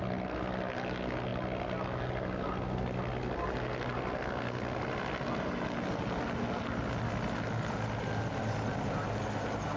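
Two Bell military helicopters flying past overhead: a steady low rotor-and-engine drone that holds throughout.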